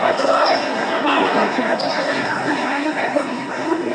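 Sneakers squeaking on a hardwood gym floor, a few short high squeaks in the first second and another about two seconds in, over voices and shouts from players and spectators echoing in the gym.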